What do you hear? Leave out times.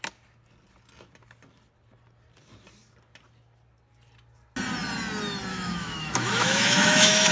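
Electrolux Easybox Plus canister vacuum cleaner switched on.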